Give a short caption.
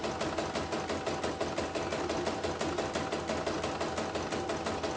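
CNY computerized embroidery machine stitching a design: rapid, even needle strokes at a steady speed as the hoop moves, test-running after its rotary hook has been refitted.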